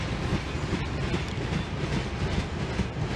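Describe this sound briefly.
A long freight train of loaded open wagons rolling past, its wheels clicking over the rail joints in a steady clatter.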